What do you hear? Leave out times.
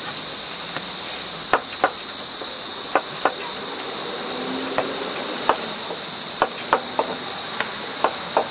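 Knife chopping fruit on a cutting board.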